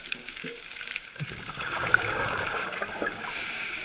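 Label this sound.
scuba regulator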